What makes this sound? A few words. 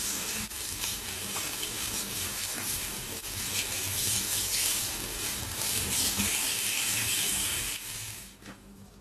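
water tap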